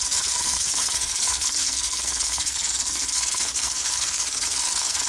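Stovetop pressure cooker at cooking pressure: its 15-pound weight rattling on the vent stem with a steady hiss of escaping steam. The rattle is the sign that the cooker has come up to pressure and cooking time has begun.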